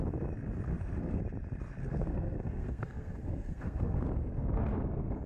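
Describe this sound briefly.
Wind buffeting the microphone.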